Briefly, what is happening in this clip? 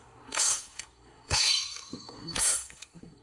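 Gunshots at steel targets in a cowboy action shooting stage, with the steel ringing after many hits.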